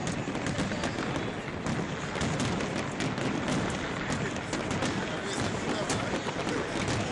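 Large aerial fireworks display at full pace: a dense, unbroken barrage of overlapping bangs and crackles.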